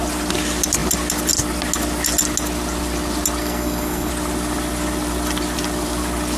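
Steady hum and water noise of an aquarium filter pump, with a quick run of about a dozen sharp clicks between a half and two and a half seconds in and one more a second later.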